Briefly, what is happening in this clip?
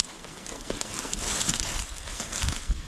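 Dense dry reeds rustling and crackling as they are trampled down underfoot, with many sharp snaps of breaking stems.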